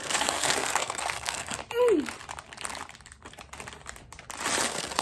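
Clear plastic bag of LEGO pieces crinkling in irregular bursts as a child pulls and works it open with his hands. About one and a half seconds in there is a brief falling voice sound from the child.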